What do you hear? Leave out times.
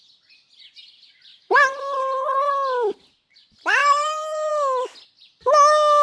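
Domestic cat's agitated vocalisations: a long annoyed meow falling away.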